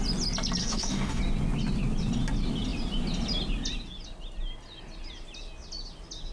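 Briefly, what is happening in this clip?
Songbirds chirping and singing in a dense, rapid chorus over a low background rumble.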